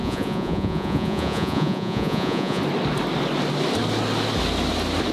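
Wind rumbling on the microphone over a wood campfire burning, with a few sharp crackling pops from the burning firewood.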